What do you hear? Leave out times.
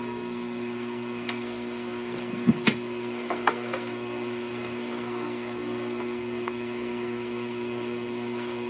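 Vintage Admiral tube TV chassis running: a steady low mains hum with a faint, very high-pitched horizontal-oscillator whine.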